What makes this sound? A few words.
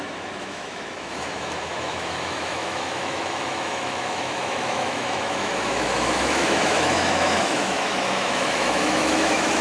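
mobile crane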